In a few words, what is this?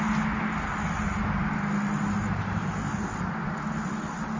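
insects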